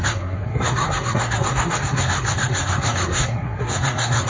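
Sanding pad rubbed in quick, even back-and-forth strokes across the cut ends of a stacked tarot deck, smoothing the freshly trimmed cardstock edges. The strokes pause briefly about half a second in and again about three and a half seconds in.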